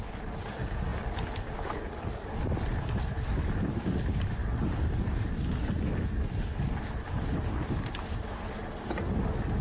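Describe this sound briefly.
Wind buffeting the microphone over the rumble of plus-size mountain bike tyres rolling on a dirt trail, with scattered small clicks and rattles from the bike.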